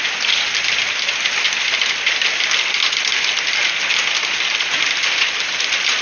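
Hailstorm: hailstones falling on the yard, roofs and parked cars, a steady dense hiss made of many small ticks.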